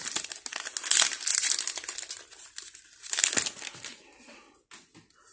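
Foil wrapper of a Pokémon Vivid Voltage booster pack crinkling as it is torn open by hand, in bursts of crackling over the first four seconds, then a few faint taps as the cards come out.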